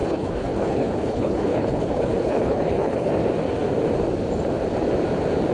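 Steady rush of wind and tyre noise on the microphone of a camera riding along on a moving bicycle over asphalt, with no breaks.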